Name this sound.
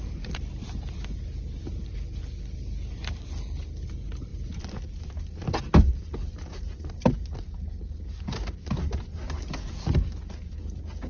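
paper towel wiping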